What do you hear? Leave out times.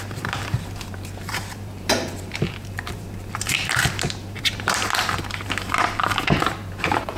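Paper wrapper of a block of butter crinkling and crackling as it is unfolded by hand.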